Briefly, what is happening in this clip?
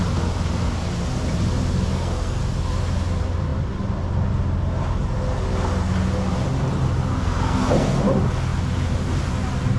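Honda Pop 100 motorcycle's small single-cylinder engine running steadily at low speed, a constant low hum, with wind noise on the helmet-mounted microphone.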